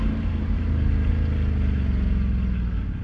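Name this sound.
ATV engine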